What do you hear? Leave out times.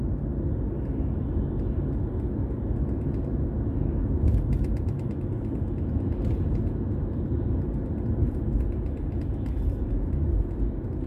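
Steady low rumble of a car driving on the road.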